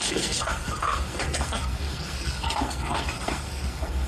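A dog in the background making faint, scattered short noises, over a low steady hum.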